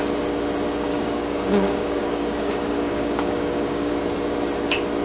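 A steady electrical buzzing hum from a running appliance, with a few faint clicks over it.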